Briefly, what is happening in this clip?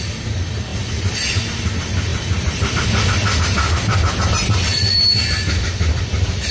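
CSX loaded coal train rolling past.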